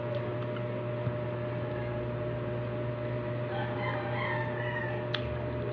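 A rooster crowing once, about three and a half seconds in, over a steady low hum; a single sharp click follows just after the crow.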